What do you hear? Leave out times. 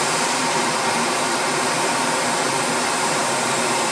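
Compressed-air hiss from the cooling nozzles on a toothpaste-tube filling machine.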